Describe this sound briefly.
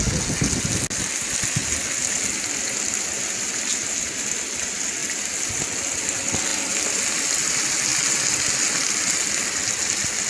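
Marinated fish sizzling as it shallow-fries in a flat pan, cut together with heavy rain falling; both give the same steady hiss, and the sound changes abruptly several times where the shots switch.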